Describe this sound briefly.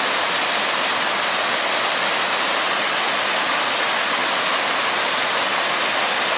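Rain falling steadily, a soft hiss with a few scattered drop ticks.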